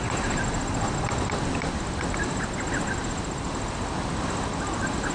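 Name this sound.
fishing reel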